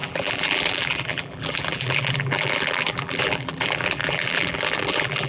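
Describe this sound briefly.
Clear plastic zip-top bag crinkling and rustling in irregular bursts as it is handled and the part inside is worked out of it.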